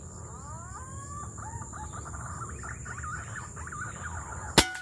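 Birds calling with many quick rising and falling whistled chirps, then a single sharp air rifle shot about four and a half seconds in. The shot hits a green pigeon (punai).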